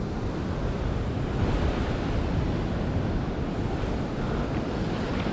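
Ocean surf washing steadily against a lava-rock shoreline, with wind rumbling on the microphone.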